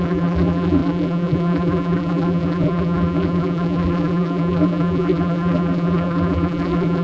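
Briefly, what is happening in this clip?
Boeing 777-200ER's Rolls-Royce Trent engines at takeoff thrust, heard inside the cabin over the wing: a loud, steady roar with a high fan whine. It stays even through liftoff and the initial climb.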